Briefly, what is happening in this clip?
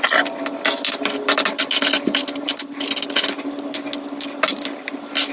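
Plastic Lego bricks clicking and clattering in irregular bursts as pieces are picked from a loose pile and pressed together, over a steady low hum.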